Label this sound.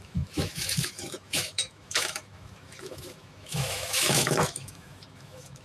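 jewellery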